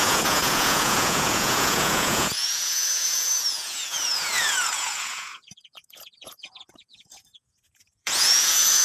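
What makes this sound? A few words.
angle grinder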